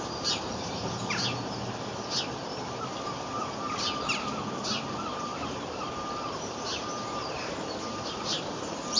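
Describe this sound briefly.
Garden birds calling: scattered short, high chirps with a few brief twittering runs, over a steady outdoor hiss.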